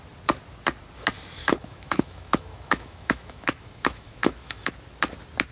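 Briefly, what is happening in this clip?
Small hatchet chopping into a hand-held stick resting on a wooden chopping block, roughing out one side of a wooden wedge.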